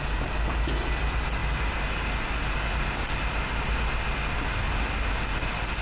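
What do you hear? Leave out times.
Computer mouse clicks.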